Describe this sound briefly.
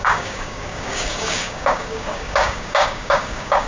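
Chalk writing on a chalkboard: about ten faint, sharp, irregularly spaced taps as the chalk strikes the board.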